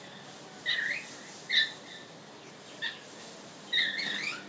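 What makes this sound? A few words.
myna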